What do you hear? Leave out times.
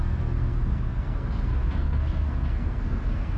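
Outdoor city background noise: a steady low rumble with no single clear source standing out.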